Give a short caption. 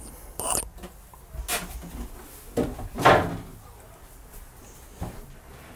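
A handful of separate knocks and bumps.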